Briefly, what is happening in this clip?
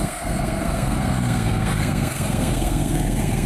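Mahindra Arjun 555 tractor's diesel engine running hard under heavy load, hauling two loaded trailers up a grade while its wheels slip in place. The engine note is loud and steady.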